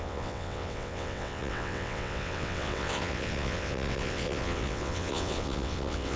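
Tow truck engine running as it slowly pulls a wheeled cannon, a steady low rumble with a few sharp knocks and rattles from about halfway through.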